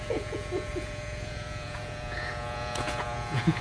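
Electric hair clippers running with a steady buzz during a haircut, with faint voices in the background.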